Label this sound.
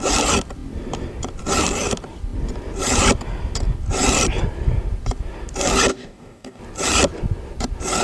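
chainsaw file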